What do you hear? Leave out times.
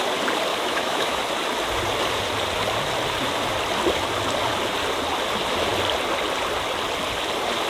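Flooded stream running steadily, swollen with spring snowmelt.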